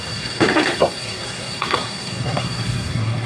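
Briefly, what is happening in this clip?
Wooden spatula stirring and scraping onions and tomato frying in oil in a nonstick kadai, over a low, steady sizzle, with a few short scrapes and knocks.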